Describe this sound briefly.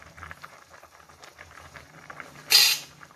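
Patin fish broth boiling hard in a wok, a steady crackling bubble.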